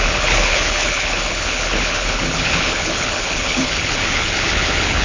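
Ground chilli and turmeric frying in hot oil in a kadai, hissing and sizzling steadily after a splash of water, as a wooden spatula stirs the paste.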